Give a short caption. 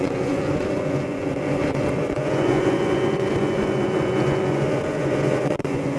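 Motorboat engine running steadily at speed while towing a tube, with the rush of water and wake behind the boat.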